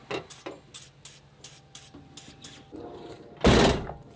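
Pickup truck door latch and handle mechanism clicking, about nine sharp clicks in quick succession, then one loud door thud about three and a half seconds in. The latch is being tried after lubricating and still does not release.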